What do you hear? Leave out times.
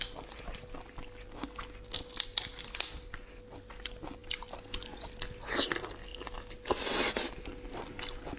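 Close-miked eating of shellfish by hand: shells cracking and being pulled apart, with wet chewing, sucking and crunching, many small crackles and clicks throughout. A faint steady hum runs underneath.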